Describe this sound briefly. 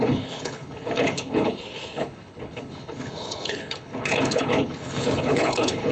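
Hillman Imp engine being turned over slowly by hand with a ratchet wrench for the first time in years: ratchet clicks and mechanical clatter in irregular spells. The engine still comes up on compression in some cylinders.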